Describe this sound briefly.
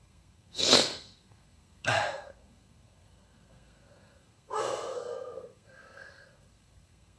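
A man's hard, noisy breaths through the open mouth.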